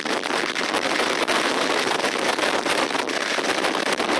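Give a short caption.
RIB boat under way.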